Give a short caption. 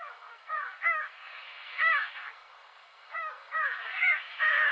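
Pin-tailed sandgrouse calling: a rapid, continuous series of short calls from several birds, often overlapping at different pitches.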